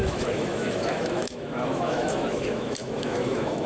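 Two sharp clicks about a second and a half apart from a long-nozzle utility lighter being sparked to light a fuel-soaked swab. Trade-show crowd chatter runs underneath.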